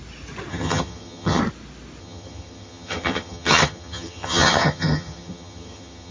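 A house cat scraping and rustling right against the microphone: about six short, irregular scrapes, the loudest just before the middle, as its fur and face rub on the phone and on the cardboard.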